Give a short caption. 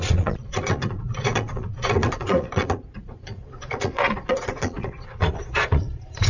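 Hand wrenches working the nuts and bolts of a VW Beetle's pedal cluster, in quick runs of metallic clicks and clinks as the fasteners are loosened.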